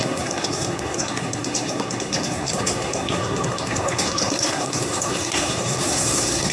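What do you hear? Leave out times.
Ghee sizzling and crackling steadily in a pan with bay leaves frying in it. A spatula taps and scrapes the pan now and then.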